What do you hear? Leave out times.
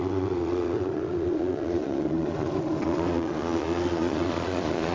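A pack of autocross sprint-car buggies racing on a dirt track, several engines revving hard at once, their pitch rising and falling as the cars brake and accelerate through a corner.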